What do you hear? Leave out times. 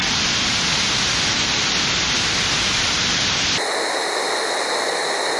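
Rocket engine of a Dawn Aerospace Mk-II Aurora spaceplane firing in a static hot-fire test: a loud, steady rushing noise.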